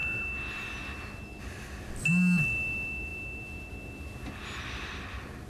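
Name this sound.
phone notification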